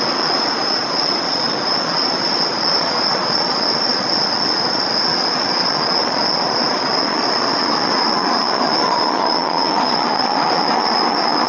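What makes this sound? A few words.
crickets, jet engine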